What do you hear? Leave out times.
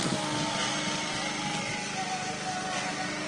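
SAB Goblin 700 electric RC helicopter in flight.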